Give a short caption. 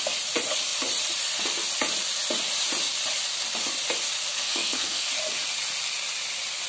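A masala of tomato, onion and ginger-garlic paste sizzles steadily in oil in a non-stick pan.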